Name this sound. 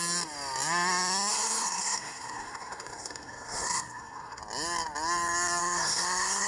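RC car engine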